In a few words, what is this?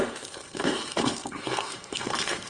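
stirring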